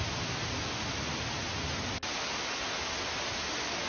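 Water spilling over a low concrete weir into a pool: a steady rushing noise, broken for an instant about two seconds in.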